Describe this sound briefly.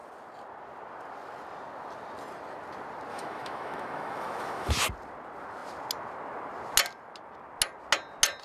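Sharp metal-on-metal taps as a steel cross pin is driven into a Hi-Lift jack's running gear.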